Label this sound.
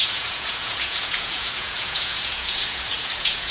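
shower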